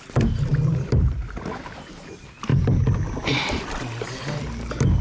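Paddling a plastic sit-on-top kayak: four dull knocks a second or two apart, with paddle strokes in the water and a short splash a little past halfway.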